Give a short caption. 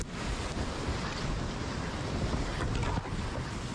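Whitewater of a steep class 5 creek rushing and churning around a kayak, with the splash of paddle strokes and wind buffeting the microphone. A steady, dense rush throughout.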